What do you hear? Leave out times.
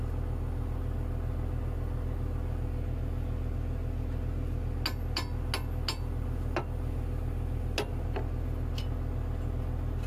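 An engine idling steadily throughout.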